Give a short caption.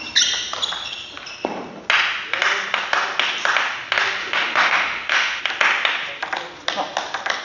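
Table tennis ball clicking and bouncing in a series of quick taps between points.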